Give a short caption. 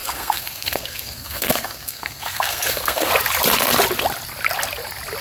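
Water splashing and sloshing in a shallow stream as hands work in it, in irregular bursts.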